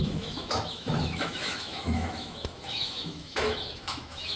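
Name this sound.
rooster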